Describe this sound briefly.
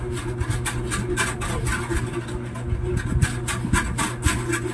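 Hands handling a solar panel's cable and connector: steady rubbing and scratching with many small clicks, over a low steady hum.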